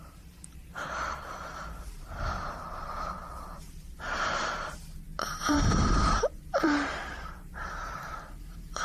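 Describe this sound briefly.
A person's heavy breathing.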